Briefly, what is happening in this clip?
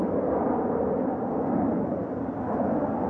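Spirit Airlines Airbus A320neo's Pratt & Whitney geared-turbofan engines running loud as the airliner slows on the runway after landing, the jet noise gradually fading as it decelerates.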